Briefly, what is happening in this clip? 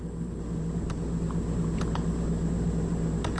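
A handful of sharp clicks from working a laptop's controls while a file is picked for upload.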